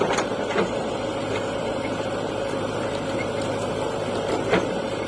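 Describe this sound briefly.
JCB 3DX backhoe loader's diesel engine running steadily with a constant whine as the backhoe arm digs, broken by a few short knocks.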